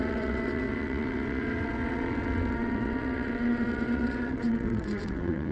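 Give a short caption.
Hill climb race car engine heard from inside the cockpit under hard acceleration, its pitch climbing through each gear and dropping back at the shifts.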